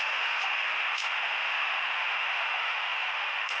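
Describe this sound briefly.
Handheld gas blowtorch hissing steadily.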